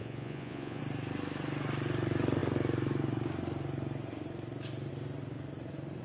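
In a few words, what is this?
motorcycle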